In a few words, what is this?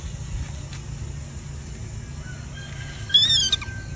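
monkey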